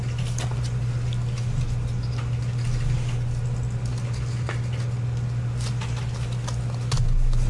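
Light clicks and rustles of trading cards in plastic sleeves being handled and stacked, over a steady low hum. A louder low thump comes near the end.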